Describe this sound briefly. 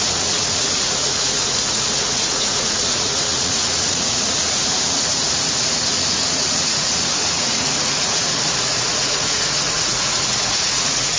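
Zangeer multicrop thresher running steadily, a loud even rushing din with a low steady hum underneath.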